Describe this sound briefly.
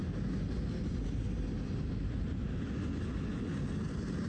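Freight train of covered hopper cars rolling past close by: a steady, loud rumble of steel wheels on rail.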